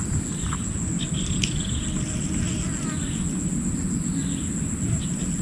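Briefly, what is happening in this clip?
Insects trilling on one steady high pitch, with a few faint chirps and a low rumbling noise beneath.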